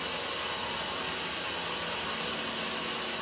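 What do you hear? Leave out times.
Band sawmill ripping lengthwise through a large mahogany log, the blade cutting steadily as the log is fed through on its carriage. An even, unbroken machine noise with no pauses.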